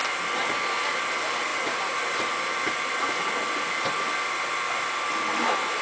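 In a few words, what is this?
motor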